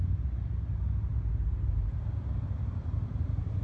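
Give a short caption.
Steady low rumble of vehicle engine noise.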